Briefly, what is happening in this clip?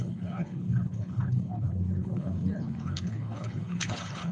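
A steady low engine hum from a road vehicle, with scattered talk from a crowd of onlookers over it.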